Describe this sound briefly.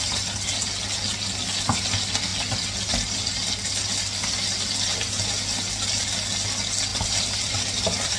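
Chicken breast strips sizzling in oil in a non-stick frying pan, a steady frying hiss, with a few light clicks of the wooden spatula and chopsticks turning them. A low steady hum runs underneath.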